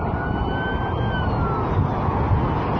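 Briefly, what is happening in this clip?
Police siren wailing.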